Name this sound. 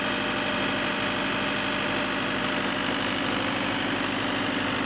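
diesel engine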